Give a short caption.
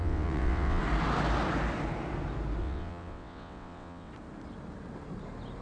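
Open-top Ford Escort driving, with a steady low engine and road rumble.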